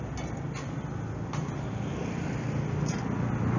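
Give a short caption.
Road traffic running steadily.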